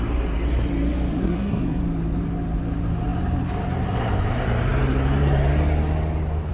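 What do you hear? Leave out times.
Engine running and changing speed, its pitch rising and falling several times.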